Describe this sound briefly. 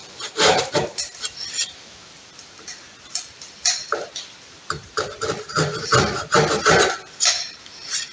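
Backsaw cutting joint kerfs by hand into a wooden board, in quick rasping back-and-forth strokes.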